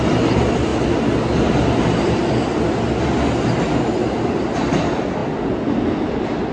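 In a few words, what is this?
subway train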